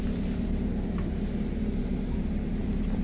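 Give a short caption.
ER2R electric multiple unit running alongside a platform, wheels rumbling with high-pitched squeals. After a sudden cut, a steady low hum of the standing train's machinery is heard from inside the car.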